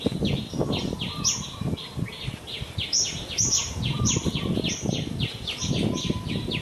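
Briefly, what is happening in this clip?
Insects chirring in a fast, even pulse, with scattered bird chirps over it and irregular low rustling that is stronger in the first two-thirds.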